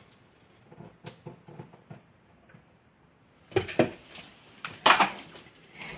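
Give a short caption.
Dishes and kitchenware knocking and clattering at a kitchen sink.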